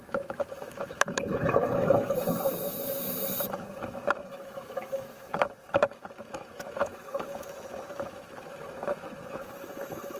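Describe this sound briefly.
Scuba breathing underwater through a demand regulator.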